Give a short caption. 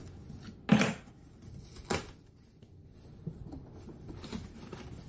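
Cardboard shipping box being opened by hand: a few sharp knocks and scrapes as the flaps are pulled open.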